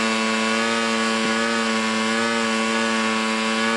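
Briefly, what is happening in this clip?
V-Bat 3.0 RC tail-sitter VTOL model hovering overhead, its motor and propeller running with a steady, slightly wavering buzz.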